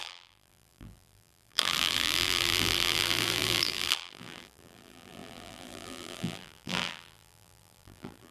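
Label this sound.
cordless drill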